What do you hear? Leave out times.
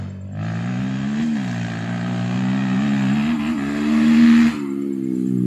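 Honda CRF150 dirt bike's single-cylinder four-stroke engine revving up and down as it is ridden through corners, its pitch climbing and dropping with each throttle change.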